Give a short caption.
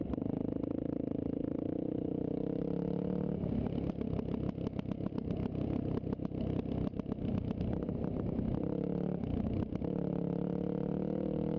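Dirt bike engine running steadily as the bike is ridden along a rough dirt trail, its note wavering slightly with the throttle, with frequent short knocks and rattles.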